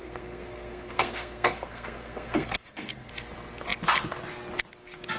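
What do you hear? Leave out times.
Scattered short knocks, taps and scuffles of small puppies tumbling over each other and their toys, over a steady machine-like hum with one constant tone.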